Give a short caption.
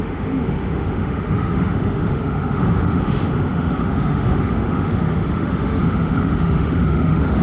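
A tram approaching, its low rumble growing steadily louder.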